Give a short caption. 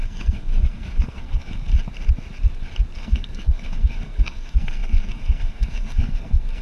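Cannondale Trail 7 mountain bike ridden over a bumpy dirt trail: a continuous rumble of tyre noise and frame rattle, with many irregular low thumps from the rough ground and wind noise on the microphone.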